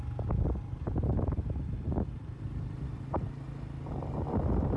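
A motor vehicle engine running with a steady low hum, with irregular clicks and knocks over it.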